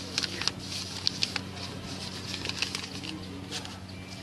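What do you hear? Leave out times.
Brown paper and banana leaf crinkling and rustling as they are folded by hand into a food packet.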